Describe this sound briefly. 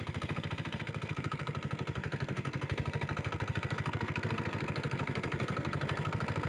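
Small engine of a walk-behind hand tractor running continuously as it tills soil, with a rattling beat.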